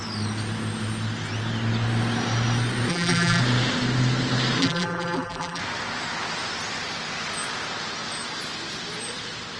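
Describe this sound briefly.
Road traffic noise.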